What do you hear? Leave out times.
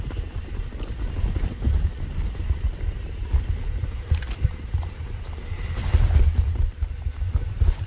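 Wind rumbling on the microphone while a mountain bike rolls down a rough trail, with scattered rattles and clicks from the bike and tyres.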